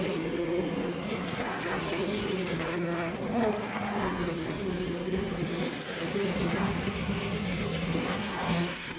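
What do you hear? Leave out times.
A steady machine or engine hum with a constant rushing noise and scattered short clatters.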